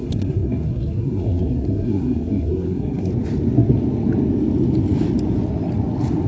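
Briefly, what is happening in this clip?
Strong wind buffeting the microphone, a steady low rumble.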